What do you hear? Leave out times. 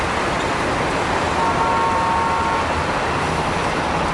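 Steady city street traffic noise from passing cars and buses.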